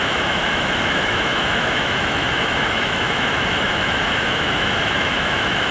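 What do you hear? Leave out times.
Loud, steady rush of whitewater rapids on a creek running high.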